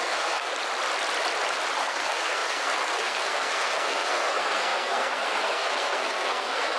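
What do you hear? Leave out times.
Water rushing steadily, as from a stream or small rapids.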